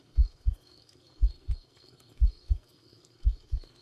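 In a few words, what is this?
heartbeat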